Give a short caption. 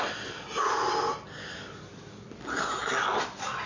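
A man gagging and coughing with heavy, wheezing breaths.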